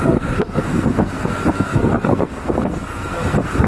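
Heavy wind noise on the microphone at sea: irregular, gusty buffeting over a low, steady rumble.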